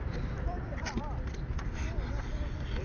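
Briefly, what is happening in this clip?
Cooked lobster and crayfish shells being cracked and peeled apart by hand, with chewing, as a string of small crackles and clicks over a steady low rumble.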